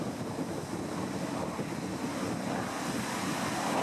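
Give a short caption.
Wind rushing across the microphone over the steady wash of breaking surf, with a few brief louder gusts or swells.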